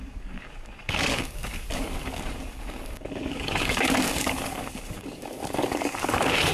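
Mountain bike ridden over a loose, dry dirt trail: tyres rolling over dirt and debris, swelling three times as the bike passes close by, about half a second in, near the middle and just before the end.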